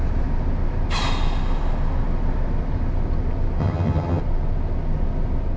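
Steady low rumble of a car heard from inside the cabin, with a short hiss about a second in that dies away within half a second.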